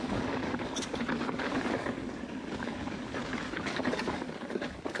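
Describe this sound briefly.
Mountain bike ridden fast down a rocky dirt singletrack, heard from a camera mounted on the bike: tyres rolling and crunching over dirt and stones, with the bike rattling and knocking over bumps and wind rushing over the microphone.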